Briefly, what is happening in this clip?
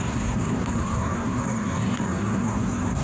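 Outdoor rural ambience dominated by a steady, high-pitched insect trill.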